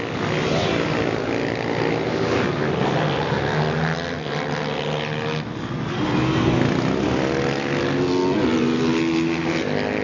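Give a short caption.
Small SuperMini supermoto race motorcycles running at racing speed, their engines revving up through the gears and dropping back on the shifts and corners, several engines overlapping.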